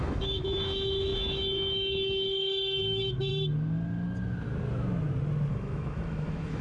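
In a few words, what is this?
siren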